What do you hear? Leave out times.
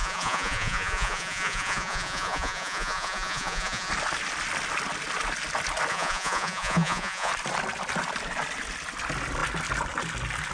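Water pouring and splashing from plastic jugs and a watering can into a hollow in a heap of dry sand and cement, wetting the mix to make mortar by hand.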